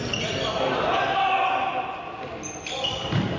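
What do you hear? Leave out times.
Futsal play in an echoing sports hall: players' voices calling out over the thuds of the ball being kicked and bouncing on the wooden court.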